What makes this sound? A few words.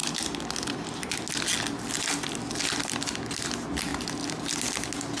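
foil wrapper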